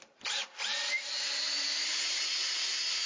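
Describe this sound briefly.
DeWalt DCD780M2 18 V cordless drill/driver driving a long screw into a wooden block, running at a steady speed in two runs.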